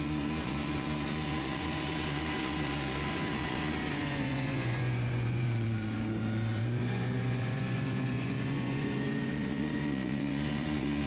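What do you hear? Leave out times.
Veterok-8 two-stroke outboard motor running fast under load, pushing the boat at about 28 km/h, with water rushing along the hull.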